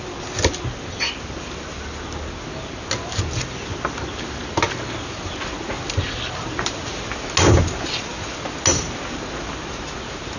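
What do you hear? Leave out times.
Cleaver chopping garlic on a thick wooden chopping block.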